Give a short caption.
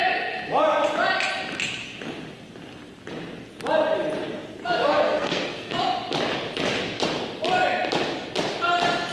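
Drill commands called out in a drawn-out, held voice in a gym, with the thumps of a color guard's boots and steps striking the wooden floor in unison as they turn and march.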